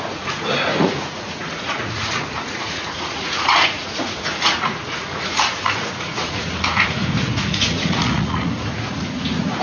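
Sheets of paper being handled and shuffled on a lectern: scattered soft rustles and small clicks in a quiet room. A faint, low, voice-like hum runs for a few seconds past the middle.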